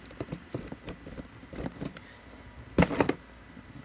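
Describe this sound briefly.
Scattered light clicks and knocks with some soft rustling.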